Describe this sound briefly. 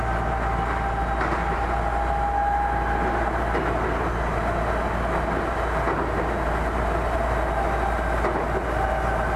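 Odakyu 1000 series electric train heard from inside a passenger car while running: a steady rumble of wheels on rail with some clatter over rail joints, under a loud, constant air-conditioning drone. Faint thin whining tones come and go over the noise.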